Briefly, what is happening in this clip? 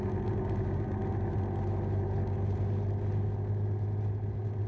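Motorcycle engine running at a steady cruising speed while being ridden, with wind rush over the bike.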